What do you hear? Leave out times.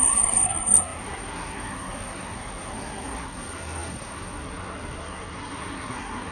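Road traffic, cars passing one after another on a town street.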